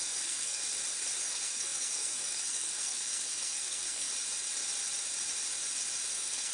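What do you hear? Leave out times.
Small electric motor and plastic gears of a 1/20 RC Ferrari FXX toy car whirring steadily as its wheels spin on Lego Technic rollers.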